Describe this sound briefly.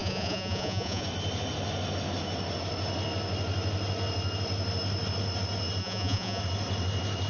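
A consist of WDG4D diesel-electric locomotives rumbling past at low speed.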